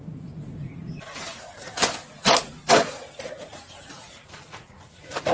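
Weeds and vegetation rustling as they are grabbed and pulled by hand, with a few sharp cracks about one and a half to two and a half seconds in and another smaller one near the end.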